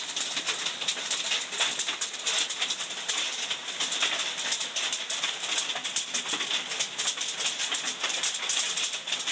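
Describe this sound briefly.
Hailstorm: hailstones and heavy rain pattering and clattering on garden paving, leaves and surfaces, a dense steady crackle of countless small impacts.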